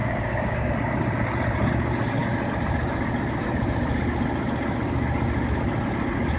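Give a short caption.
Semi-truck diesel engine idling with a steady low pulsing rumble.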